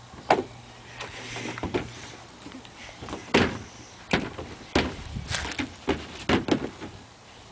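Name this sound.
swing set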